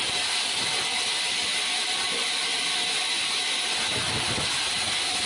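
Sawmill band saw running and cutting lengthwise through a pine slab: a loud, steady, high-pitched noise that holds without a break.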